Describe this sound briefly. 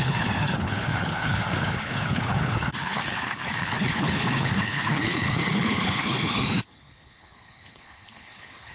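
Electric motor of a radio-controlled Ferrari F1 model car whining as it drives, the pitch rising and falling with speed.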